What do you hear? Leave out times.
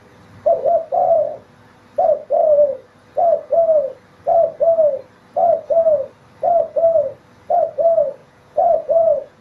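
Spotted dove cooing.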